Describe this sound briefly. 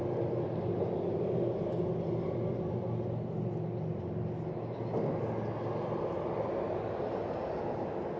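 A steady engine drone, its low hum slowly sinking in pitch, over a constant rushing noise.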